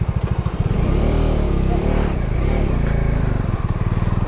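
Bajaj Dominar 250's single-cylinder engine ticking over with an even beat, then about a second in it gets louder and revs as the bike pulls away, its pitch rising and falling as it accelerates.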